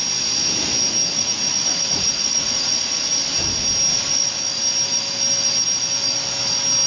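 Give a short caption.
Steady, loud machine drone with a constant high-pitched whine, from the powered-up CNC horizontal machining center and the shop equipment around it.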